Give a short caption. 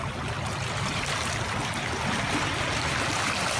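Small sea waves washing in over a rocky, pebbly shore.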